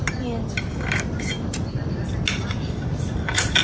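Kitchen scissors snipping grilled meat in a glass bowl: scattered sharp metal clicks, the loudest about two and a half and three and a half seconds in.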